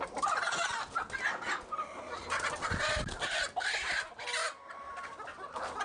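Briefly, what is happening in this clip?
Country (nati) chickens squawking and clucking loudly while being grabbed and pulled out of wire cages, with their wings flapping hard against the hands and cage.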